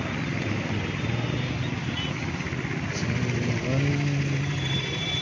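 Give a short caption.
Steady outdoor rush of road traffic, with a man's voice coming in a few times to hold long sung or chanted notes.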